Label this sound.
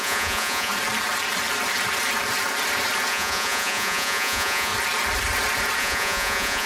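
applause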